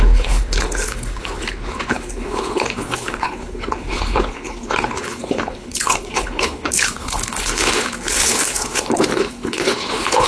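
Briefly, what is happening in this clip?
Close-miked chewing of a croffle with whipped cream and chocolate.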